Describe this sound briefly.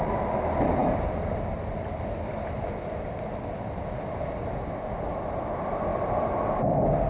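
Road traffic crossing the bridge overhead: a steady hum of vehicles.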